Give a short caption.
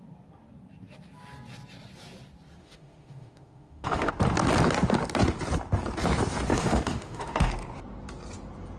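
Close-up handling sounds: faint tapping on a laptop keyboard.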